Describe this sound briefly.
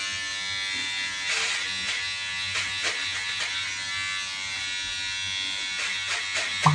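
Electric hair clippers buzzing steadily as they are run through hair on a person's head, with a few light clicks.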